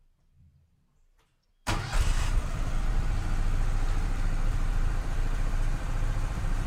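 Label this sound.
sawmill engine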